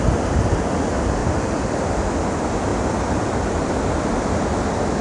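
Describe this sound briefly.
Rushing water of a fast-flowing mountain stream: a steady, even rush.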